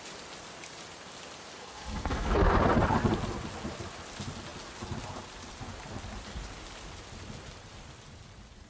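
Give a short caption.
Steady rain with two rolls of thunder.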